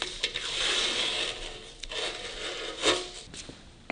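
Scraping and rubbing against the sidecar wheel's metal mudguard, about a second and a half of rasping at first, then shorter scrapes, with a couple of small clicks near the end.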